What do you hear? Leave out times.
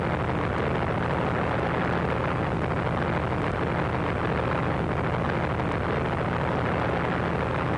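Propeller airplane engine droning steadily, a dense low rumble at an even level with no breaks or changes, dulled in the highs as on an old film soundtrack.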